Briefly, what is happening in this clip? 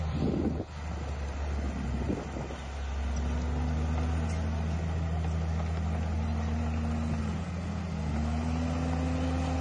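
Heavy diesel engine of a Komatsu D51 bulldozer running under load, its pitch repeatedly rising and falling.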